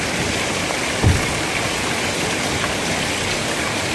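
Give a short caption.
Steady rushing and splashing of a shallow mountain stream.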